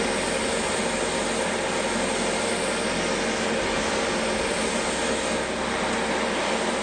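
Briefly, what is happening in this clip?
Hobby spray booth extractor fan running steadily with a constant hum, under the hiss of an airbrush spraying matte varnish.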